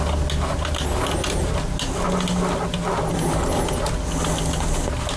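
LEGO Technic plastic gears and beams giving many light, irregular clicks as a side handle is turned to fold up a trailer's rear ramp.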